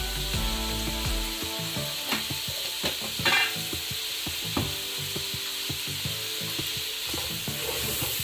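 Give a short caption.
Food frying in hot oil in a pan, with a steady sizzle, while it is stirred, giving occasional sharp clicks and scrapes against the pan. A soft tune of held notes plays underneath.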